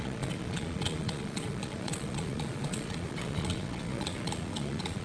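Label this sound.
vape mod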